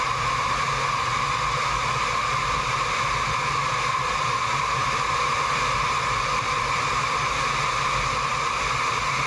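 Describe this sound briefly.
Su-33's twin turbofan engines and airflow in flight, heard from a camera mounted on the aircraft: a steady rush with a high whine.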